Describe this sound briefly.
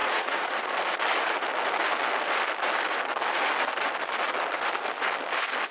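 Wind buffeting the microphone of a helmet-mounted camera on a motorcycle at highway speed: a loud, steady rush that briefly dips several times.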